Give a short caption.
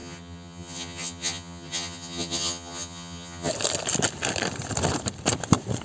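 Camp cooking and handling sounds: hot water poured from a stove pot into a steel mug, with short clicks and knocks as the mug is handled.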